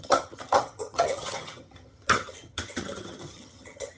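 Plastic sport-stacking cups clacking and clattering against each other and the mat as they are handled and set down, with a string of sharp clacks that thin out toward the end.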